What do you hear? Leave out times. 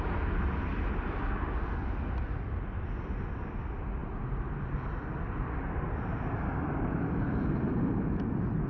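Airbus A320-231's IAE V2500 turbofan engines at takeoff power.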